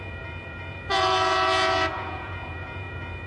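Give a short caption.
Level crossing bell ringing steadily while a diesel freight train approaches, its horn sounding three short blasts.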